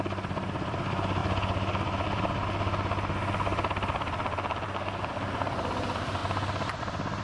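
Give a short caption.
Helicopter crane hovering with an air-conditioning unit slung beneath it on a long cable, its rotor and engine running as a steady, deep drone.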